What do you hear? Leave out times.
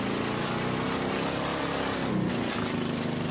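A vehicle engine running, its revs rising and falling again and again, over a steady rushing noise.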